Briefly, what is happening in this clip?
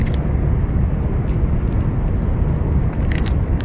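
A cat chewing and crunching small pieces of food from a metal tray, in short irregular clusters, over a steady low background rumble.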